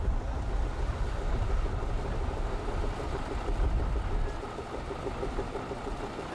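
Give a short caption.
Tatra 8x8 off-road truck's diesel engine running under load, mixed with wind buffeting the microphone.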